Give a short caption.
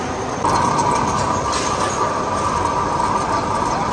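Vintage British vertical lathe turning a steel cylinder, its single-point tool cutting the outer diameter.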